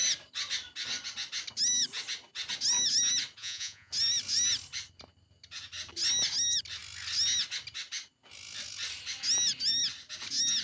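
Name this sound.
songbird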